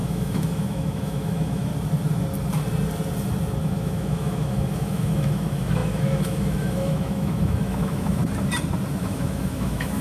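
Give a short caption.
Kobelco hydraulic excavator's diesel engine running steadily under load while clearing brush and earth, with a few sharp knocks and clanks from the machine working.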